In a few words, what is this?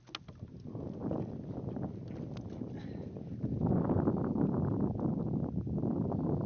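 wind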